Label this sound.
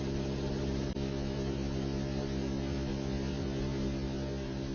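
engine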